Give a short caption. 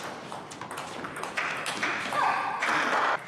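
Table tennis balls ticking and pinging on tables and bats in a large hall.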